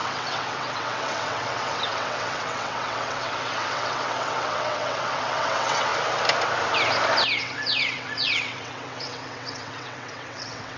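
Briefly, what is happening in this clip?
Oil sizzling on a hot griddle as it is wiped on with a paper towel, with scratchy wiping strokes, while the griddle is being seasoned.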